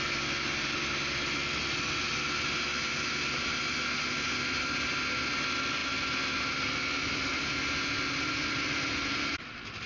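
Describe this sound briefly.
ATV engine running steadily under way on a dirt trail.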